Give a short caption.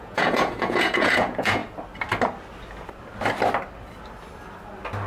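Kitchen utensils clinking and knocking against pots and dishes.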